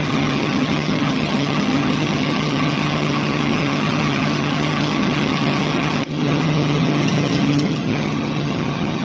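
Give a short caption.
Vehicle engine idling.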